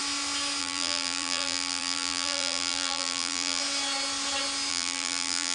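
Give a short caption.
Handheld Dremel-type rotary tool with a fine-grit grinding point running flat out, a steady high whine with a grinding hiss, as it deburrs the sharp edges of the steel drive slots on a milling-machine spindle nose.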